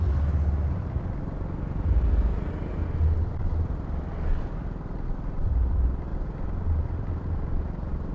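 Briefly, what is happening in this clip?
Riding a motor scooter: wind buffeting the microphone in uneven low gusts over the scooter's running engine and road noise.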